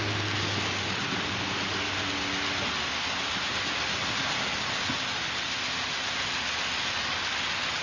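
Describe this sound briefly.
Train passing: a continuous rolling rumble and rattle of cars on track.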